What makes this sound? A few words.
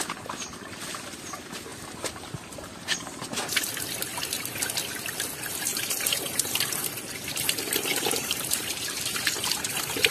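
water trickle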